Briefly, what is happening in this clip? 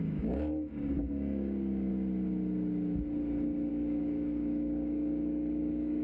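Audi S5 with an AWE Tuning aftermarket exhaust accelerating hard. The engine note climbs in pitch and drops back sharply at each gear change, several times over.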